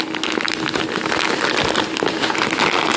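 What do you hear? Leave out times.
A plastic mailer bag crinkling and rustling in dense, irregular crackles as hands pull and tug at it and its taped seal to get it open.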